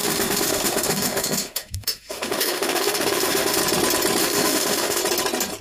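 Domestic sewing machine stitching in a fast, even rattle, sewing down a twice-folded hem on a sleeve edge. It stops briefly about two seconds in, then runs again until just before the end.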